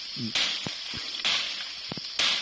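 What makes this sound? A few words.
rattan harvesting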